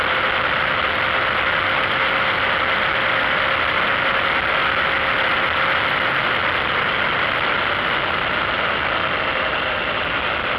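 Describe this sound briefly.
Motorcycle riding at a steady speed.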